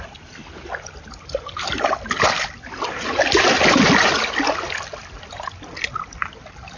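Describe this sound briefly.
Water splashing and trickling in irregular bursts.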